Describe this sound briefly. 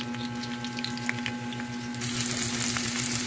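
Tilapia frying in a pan of hot oil, a steady sizzle with small pops.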